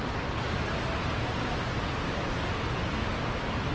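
River water rushing steadily over rocky rapids, an even hiss with a low rumble underneath.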